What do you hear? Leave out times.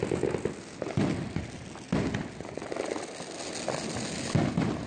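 Consumer fireworks going off all around.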